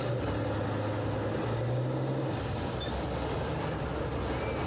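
Tatra 815 6x6 trial truck's diesel engine working hard under load, its revs climbing and then easing off about two and a half seconds in. A high whine rises and falls with the revs.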